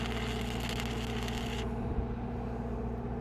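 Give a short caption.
Two stick-welding tacks with a 1/8-inch 6010 rod.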